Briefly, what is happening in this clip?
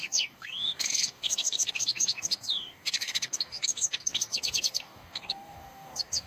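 Wild Algerian goldfinch (European goldfinch) singing: fast, twittering, trilling phrases run one into another.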